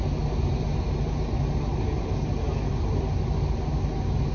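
Steady low engine and road rumble of a moving double-decker bus, heard from its upper deck.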